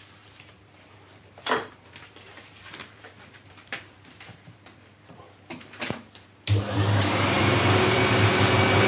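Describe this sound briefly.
A few light knocks and clicks.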